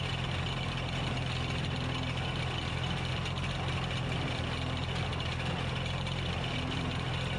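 Tractor engine running steadily, driving a New Holland wire-tie square baler through its PTO shaft while the baler works, running normally after its wire problem was fixed.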